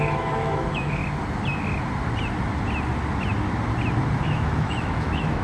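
A diesel locomotive's multi-tone air horn chord ends about half a second in, leaving the low rumble of the approaching CSX train. Short high chirps repeat about twice a second throughout.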